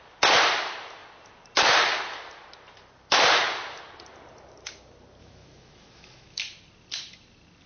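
Three pistol shots about a second and a half apart, each ringing out and fading over about a second, followed by a few much fainter sharp clicks.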